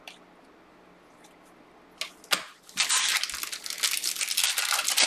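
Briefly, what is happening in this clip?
Foil wrapper of a basketball trading card pack being torn open and crinkled by hand.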